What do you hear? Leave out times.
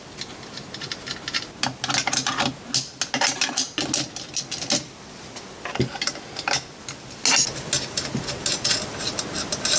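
Metal clicks and clinks of an offset ring spanner working the turbine-housing bolts of a turbocharger as they are loosened and taken out, coming in irregular clusters.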